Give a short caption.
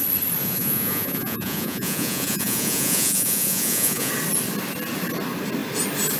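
Double-stack intermodal train's well cars rolling past, a steady rumble of steel wheels on rail.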